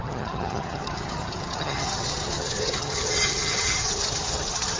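Oil, butter and saved animal fat starting to sizzle in a hot cast iron pan, a steady hiss that sets in about two seconds in.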